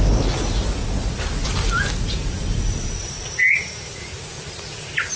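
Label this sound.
bird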